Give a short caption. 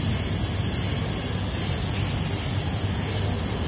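A steady high hiss of outdoor background noise.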